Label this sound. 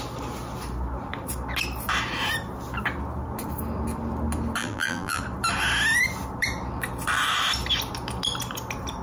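cockatiel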